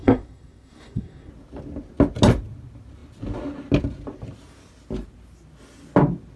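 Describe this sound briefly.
Plastic clamshell housing of a Cat Pumps hot-water pressure washer wand being pried and pulled apart with a flathead screwdriver.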